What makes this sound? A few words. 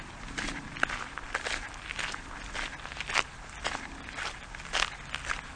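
footsteps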